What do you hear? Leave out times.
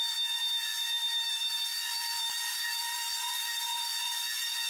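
Electric random orbital sander sanding a wooden tabletop.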